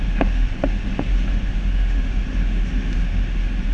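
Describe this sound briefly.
A steady low rumble with many irregular clicks and creaks throughout, as of some mechanism or gear working.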